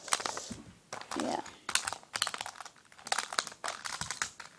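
Plastic twisty puzzle cubes clicking and clattering in irregular clusters as they are handled and set down close to the microphone.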